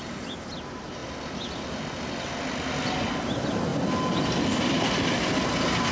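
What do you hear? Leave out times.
New Orleans 2000-series streetcar approaching and passing close, its wheels running on the rails with a steady whine.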